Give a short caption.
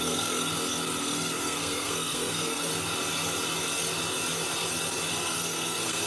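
CNC wood lathe's motor-driven saw blade cutting a wooden baseball bat blank as it spins at 2000 RPM on the final shaping pass: a steady sawing noise with a constant motor hum underneath.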